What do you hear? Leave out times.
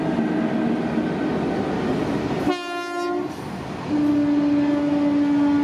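Twin WAG-5 electric locomotives hauling a freight train sound their horn as they pass.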